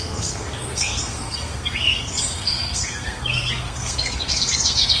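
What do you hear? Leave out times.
A chorus of yard songbirds chirping and singing in quick, overlapping phrases, over a steady low rumble of distant road traffic.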